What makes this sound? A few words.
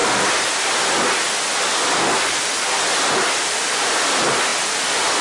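noise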